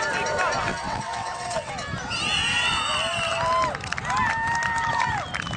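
Spectators yelling and cheering, many voices at once over each other. About two seconds in, a shrill whistle blows steadily for just over a second.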